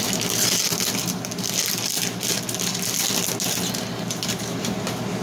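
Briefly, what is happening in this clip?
Foil wrapper of a 2021 Topps Pro Debut baseball card pack crinkling and tearing as it is opened by hand and the cards are pulled out.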